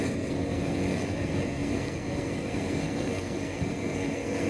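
A 2012 Honda CBR250R's single-cylinder engine running at a steady cruise, under a steady rush of wind and road noise. The engine's pitch does not rise or fall.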